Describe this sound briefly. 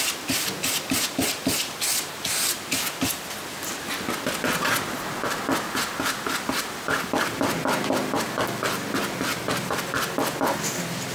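Paintbrush working thick acrylic paint: strokes on paper.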